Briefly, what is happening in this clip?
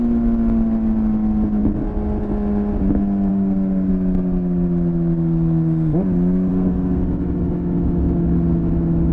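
Suzuki GSX-R1000's inline-four engine under way.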